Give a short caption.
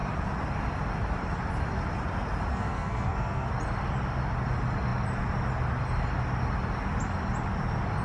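Steady outdoor background noise, a low rumble and hum like distant traffic, with faint short bird chirps here and there.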